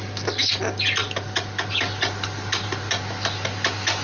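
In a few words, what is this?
cockatoo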